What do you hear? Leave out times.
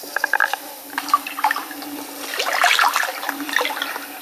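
Water splashing and sloshing around the legs of someone wading slowly through a shallow river, in a few irregular bursts.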